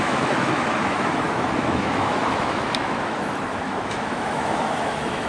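Steady street traffic noise, a continuous rushing of passing cars that swells and fades gently, with two faint sharp ticks about a second apart around the middle.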